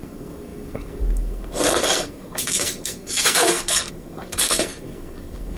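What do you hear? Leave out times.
A person slurping chilled ramen noodles in a run of short, noisy slurps.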